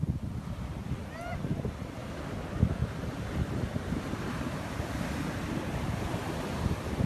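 Ocean surf washing up the beach, its foamy hiss growing louder over the last few seconds, with wind buffeting the microphone.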